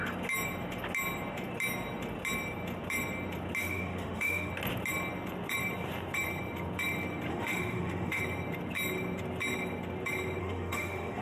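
A bell strikes steadily about one and a half times a second, each stroke ringing briefly, over the steady running of an MBTA GP40 diesel locomotive. From about seven and a half seconds in, a tone rises slowly in pitch.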